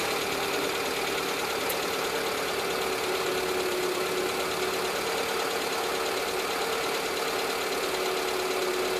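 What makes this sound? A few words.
car engine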